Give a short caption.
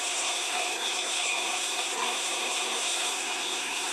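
Muc Off electric pressure washer running with its snow-foam lance, a steady pitched motor drone under the hiss of foam spraying onto a mountain bike.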